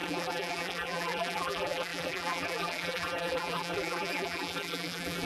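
Steady running noise of a Lego train's motor and wheels on plastic track, heard close up from on board, mixed with the chatter of a crowd in a large hall.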